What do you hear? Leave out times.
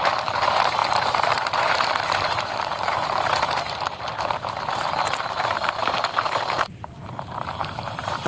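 Plastic toy cement mixer truck rolling over dry, cracked mud, its wheels and body rattling steadily.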